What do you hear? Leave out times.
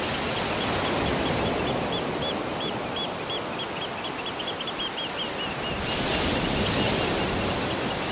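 A steady rush of falling water, from rain and a waterfall.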